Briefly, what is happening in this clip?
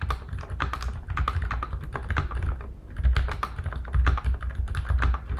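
Steady, fast typing on a custom mechanical keyboard fitted with lubed and filmed Healios V2 linear switches, lubed Durock stabilizers and GMK keycaps.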